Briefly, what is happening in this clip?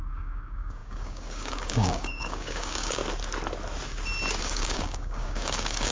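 Footsteps and dry brush crunching and crackling against legs and clothing as a person pushes through stiff, dead shrub cover.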